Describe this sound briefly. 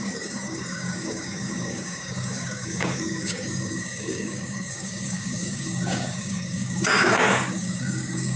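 Cumin and mustard seeds sizzling faintly in hot oil in a nonstick kadai over a steady low hum.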